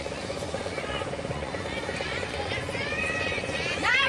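A steady machine drone with a fast, even pulse carries on over a low outdoor rumble. Players' distant shouts and calls break in at intervals across the field.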